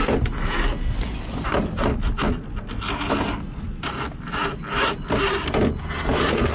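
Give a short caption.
HPI Venture radio-controlled rock crawlers clambering over boulders and loose stones: irregular scraping and knocking of tyres and chassis against rock.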